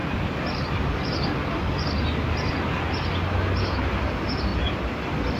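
A small bird chirping over and over at an even pace, about three short high chirps every two seconds, over a steady low rumble of outdoor background noise.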